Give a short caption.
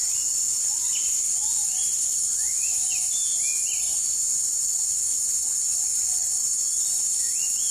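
Forest ambience: a steady high insect drone, many short bird chirps and a few slow whistled calls that rise and fall.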